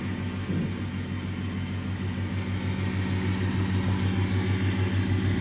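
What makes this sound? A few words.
hum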